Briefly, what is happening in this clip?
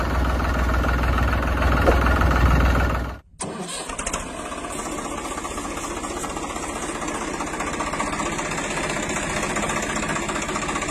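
Tractor engine running steadily.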